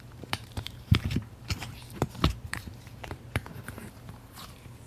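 Fingers pressing and poking soft, fluffy slime in a plastic tub, giving a run of sharp little pops and clicks that are loudest in the first half and fade to faint squishing.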